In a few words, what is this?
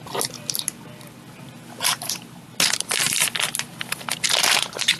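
plastic crinkling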